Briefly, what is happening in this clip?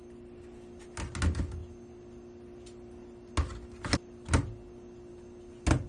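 Plastic items clicking and knocking as they are set into plastic storage baskets and moved about by hand, with packets crinkling now and then.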